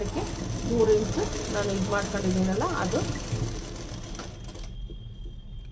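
Sewing machine stitching steadily as fabric is fed under the presser foot, running for about five seconds and then stopping.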